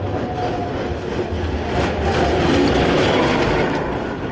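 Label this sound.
tram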